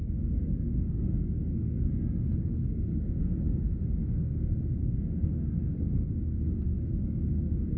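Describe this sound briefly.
Boeing 737 cabin noise during the climb after takeoff: the jet engines and the rush of air past the fuselage, heard from inside as a steady, low drone.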